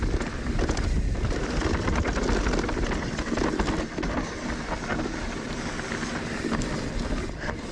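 Trek Slash 8 full-suspension mountain bike descending fast on a dirt trail: tyres rumbling over the ground and the bike rattling and clicking over bumps, with wind rushing over the microphone.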